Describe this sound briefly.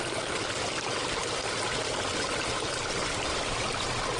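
A brook running with a steady, even rush of water.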